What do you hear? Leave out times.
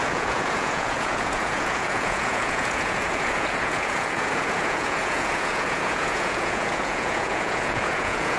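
Heavy rain falling steadily on a concrete yard, with roof runoff pouring and splashing onto the wet ground.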